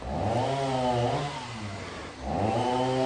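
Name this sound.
cat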